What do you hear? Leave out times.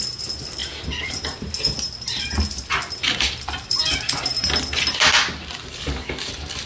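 Young Siamese kitten meowing in short, high calls that bend in pitch, in two clusters.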